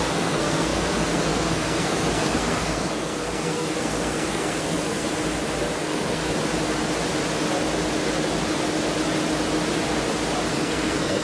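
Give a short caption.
Steady rushing of an indoor waterfall in a tropical greenhouse, with a faint steady hum under it.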